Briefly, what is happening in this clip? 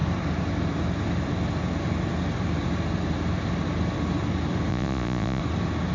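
Heavy diesel engines of the mobile cranes and truck running steadily while the cranes hoist a precast concrete beam.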